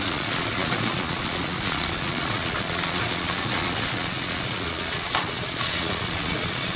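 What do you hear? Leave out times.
Steady rush of compressed air from an air-whip agitator blasting dust loose inside a sheet-metal air duct.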